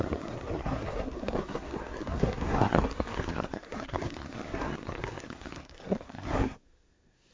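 Close-miked scratching and rubbing of an ear pick in the ear of a binaural ASMR microphone: a dense, crackly rustle that stops abruptly near the end.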